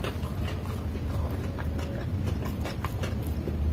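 Close-miked chewing of a mouthful of food: irregular soft wet clicks and smacks from the mouth, over a steady low hum.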